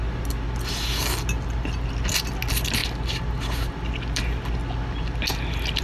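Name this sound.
eating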